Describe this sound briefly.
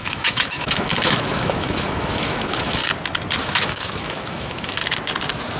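Dried maize kernels being shelled by hand off the cob, crackling and rattling as they break loose and fall into a steel plate.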